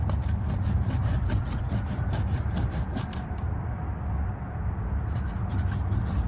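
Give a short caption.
Wooden board rubbed rapidly back and forth over another board, rolling a cotton-and-ash fire roll between them: a run of scraping, clicking wood-on-wood strokes over a steady low rumble.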